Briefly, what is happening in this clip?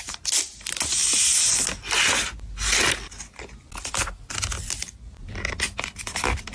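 Clear plastic photocard sleeves and paper packaging crinkling and rustling as they are handled and slid together: many sharp crackles.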